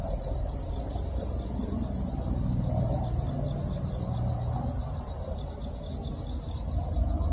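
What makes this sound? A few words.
insects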